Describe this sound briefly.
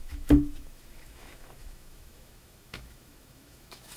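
Stacks of trading cards being picked up and set down on a tabletop.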